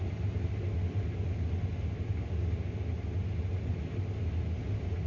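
Combine harvester running and harvesting corn, a steady low drone heard from inside the cab.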